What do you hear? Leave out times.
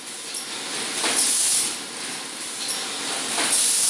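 PET bottle blow moulding machine running in automatic production.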